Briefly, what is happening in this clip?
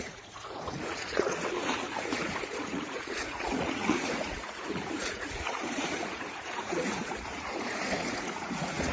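Muddy floodwater splashing and lapping around a small boat moving through it, with wind noise on the microphone.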